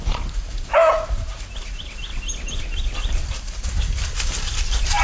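Beagle baying while trailing a rabbit: one sharp bay about a second in, then a longer drawn-out bay near the end.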